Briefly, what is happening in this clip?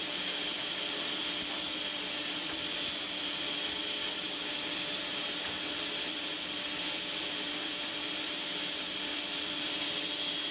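Koch UNIFLEX select.line point-to-point drilling machine running through its panel drilling cycle. Steady rush of dust-extraction air with a constant low hum and a high whine, unchanging throughout.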